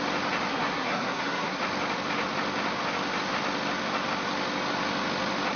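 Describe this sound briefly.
Old stationary engine power unit running at a steady speed, belted to drive a vintage sawmill.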